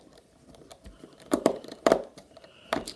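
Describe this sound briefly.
Close handling noise from a small screwdriver and fingers working on a cheap replica smartwatch's metal case: about five sharp clicks and knocks with faint ticks between, as a tiny screw is driven home.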